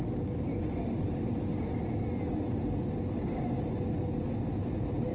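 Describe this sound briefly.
Jet airliner cabin noise from a window seat over the wing, in flight: a steady rumble of engines and rushing air with a constant droning hum.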